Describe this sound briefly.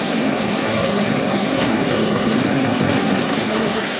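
John Deere 8245R tractor and a self-propelled forage harvester running together while chopping corn silage into a forage wagon: a steady, loud engine drone with a steady hum and a high machinery hiss over it.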